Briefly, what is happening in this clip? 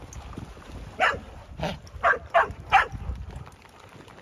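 Dogs barking during play.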